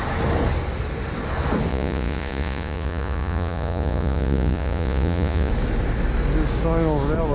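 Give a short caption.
Ski-Doo Skandic 900 ACE snowmobile's three-cylinder four-stroke engine running under way, its pitch rising and falling with the throttle.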